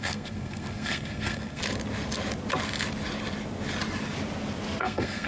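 Knife cutting through a crusty flatbread sandwich with a breaded fried chicken cutlet on a wooden board: faint crunching and crackling of the crust, with a sharper click about two and a half seconds in and another near the end.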